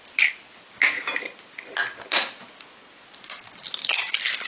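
Kitchen knife blade tapping a raw eggshell, a handful of short, sharp cracks, then the shell pried apart over a glass bowl.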